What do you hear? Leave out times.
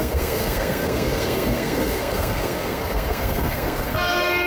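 Passenger train running, with a steady rumble of wheels on rail heard from an open-air car.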